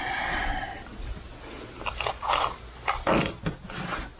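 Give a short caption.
Bolt, nut and washer being handled and fitted into a solar panel frame.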